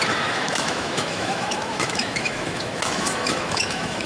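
Badminton rally: rackets strike the shuttlecock five times, about a second apart, with short squeaks of shoes on the court floor between the hits.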